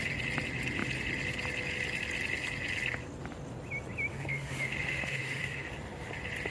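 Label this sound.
animal chorus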